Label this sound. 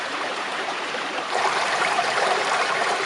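creek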